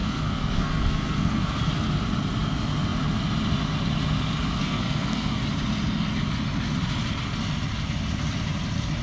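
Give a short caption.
Bizon BS Z110 combine harvester running steadily while harvesting rapeseed, its diesel engine giving a strong, even hum.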